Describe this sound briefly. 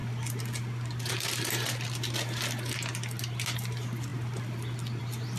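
Small clicks and crinkling of a shrink-wrapped chain master link package being handled and picked at.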